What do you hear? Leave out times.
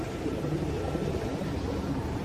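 Steady low rumbling drone with a few faint held tones above it.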